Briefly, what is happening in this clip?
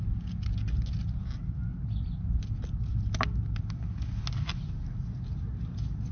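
Scissors snipping through plastic skid-plate strips: a scattering of sharp, separate snips and clicks over a steady low rumble.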